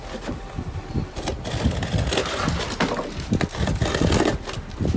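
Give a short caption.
Box cutter blade slicing through cardboard around a shipping label in short, irregular scraping strokes, with the cardboard rustling and crinkling as it is handled.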